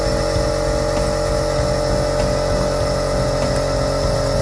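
Air compressor running with a steady hum of several fixed tones, started up after the blow gun was used.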